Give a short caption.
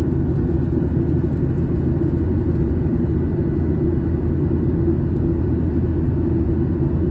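Boeing 737 in flight, heard from inside the cabin during the climb: a loud, steady rumble of jet engines and airflow with a constant low hum over it.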